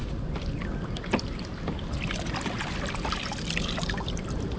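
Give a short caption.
Harbour water lapping against a kayak hull, with wind rumble on the microphone.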